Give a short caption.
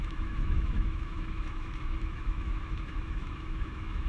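Electric bike riding along a street: a steady whine from its motor over the rumble of tyres and wind.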